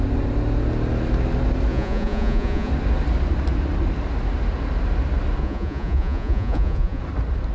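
Lancia Thema 8.32's Ferrari-derived 32-valve V8 pulling through a gear, its note rising steadily for about three and a half seconds and then dropping back under heavy road rumble, heard from inside the cabin.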